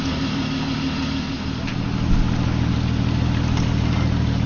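An off-road vehicle's engine running at a low, steady note that deepens and grows louder about two seconds in, with one sharp thump just after.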